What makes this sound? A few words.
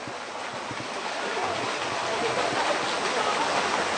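running water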